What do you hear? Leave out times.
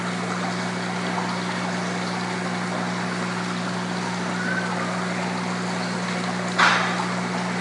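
Water from a small rock waterfall trickling steadily into an indoor koi pond, with a steady low hum underneath.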